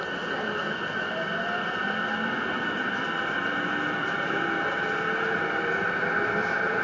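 Onboard running sound of a JR East E233 series electric train pulling away and gathering speed: the traction motors' whine climbs in pitch over a steady rumble of wheels on rail, growing slowly louder.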